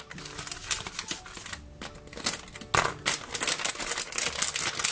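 Foil-and-plastic toy blind bag crinkling as hands squeeze it and pull it open, a fast run of small crackles with a brief pause about one and a half seconds in.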